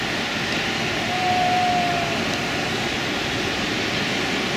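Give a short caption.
Steady outdoor hum of a town at night.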